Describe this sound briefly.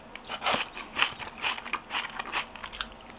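A person chewing saucy black-bean noodles and rice close to the microphone: a steady run of small, irregular wet mouth clicks.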